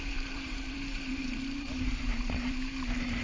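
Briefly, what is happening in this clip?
Water rushing and hissing in the wake of a Seascape 27 sailboat sailing fast, with a steady low hum that wavers slightly in pitch.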